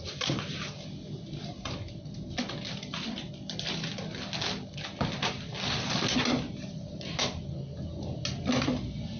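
Baby binturongs scrambling about at play: scattered clicks and knocks with rustling as they climb over a bag and a heap of clothes. There is a longer burst of rustling about five and a half to six and a half seconds in, and sharp knocks about half a second in and near the end.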